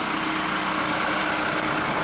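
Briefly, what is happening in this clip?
Land Rover Defender 4x4 with a diesel engine driving slowly past on a grassy woodland track, engine running steadily with tyre noise.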